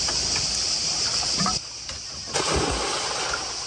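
A child jumping off a motorboat into the sea, with a splash a little past halfway, over a steady high hiss.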